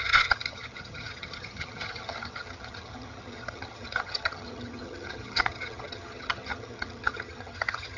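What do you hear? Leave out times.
Puppies crunching and chewing crisp kerupuk crackers fed to them by hand.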